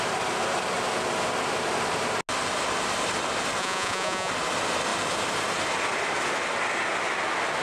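Steady rushing hiss of water spraying from fire hoses, over fire engines running at the scene. The sound breaks off for an instant about two seconds in.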